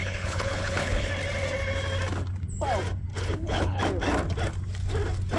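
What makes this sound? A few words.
RC truck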